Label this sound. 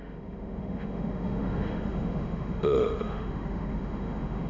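truck engine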